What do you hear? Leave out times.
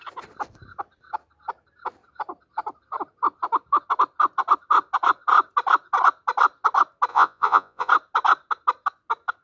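Chukar partridge calling: a long, rapid series of repeated notes.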